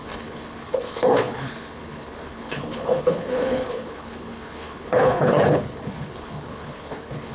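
Stainless steel mixing bowl knocked against the worktop to turn out a chilled block of margarine and flour. There is a sharp knock about half a second in, softer clatter a couple of seconds later, and a louder cluster of knocks with a brief metallic ring about four and a half seconds in.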